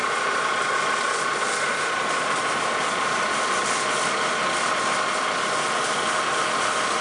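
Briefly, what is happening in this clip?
Lodge & Shipley engine lathe running, taking a 25-thousandths facing cut across the back of a turned flange: a steady whine with a noisy hiss on top.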